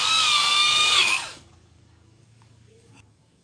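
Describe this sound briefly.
Corded NRT Pro 500HD electric drill running at full speed, its bit boring into a thick block of hardwood.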